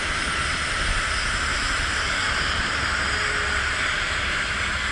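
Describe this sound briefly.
Zip-line trolley pulleys running along the steel cable.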